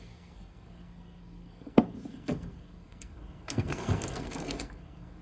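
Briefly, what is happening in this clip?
Handling noises as a transformer and a toroidal choke are lifted out of an inverter chassis onto a workbench.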